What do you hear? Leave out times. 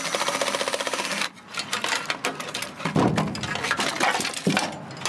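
Ryobi cordless drill/driver spinning out screws from a sheet-steel UPS chassis in two bursts.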